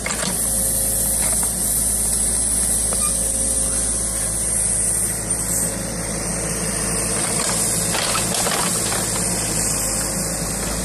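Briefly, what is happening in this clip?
New Holland Kobelco E50.2 mini excavator's diesel engine running steadily while the machine digs.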